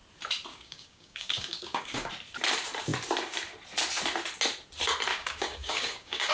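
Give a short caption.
Kittens scrambling about at play.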